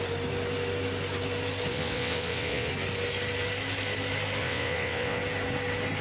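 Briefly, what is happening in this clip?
Small farm tractor engine running steadily, heard up close from the trailer it is towing, with a few knocks along the way.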